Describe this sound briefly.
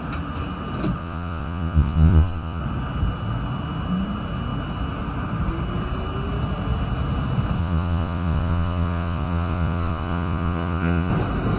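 R32 subway train pulling out of a station and accelerating into the tunnel.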